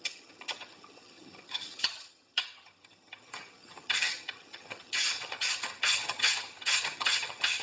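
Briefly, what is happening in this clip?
Hand work on a chainsaw's metal parts.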